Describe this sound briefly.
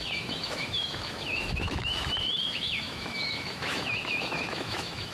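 Outdoor tropical ambience: a bird calling repeatedly in short chirpy notes, over a steady high-pitched insect drone.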